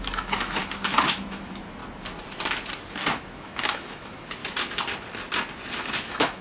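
Plastic model kit sprues in clear plastic bags being handled and lifted out of the kit box: irregular light clicks and crinkling of the bags.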